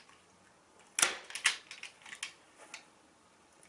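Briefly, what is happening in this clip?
DeWalt staple gun firing staples through velvet fabric into the wooden headboard frame.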